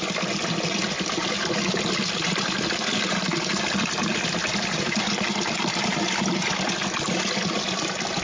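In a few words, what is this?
stream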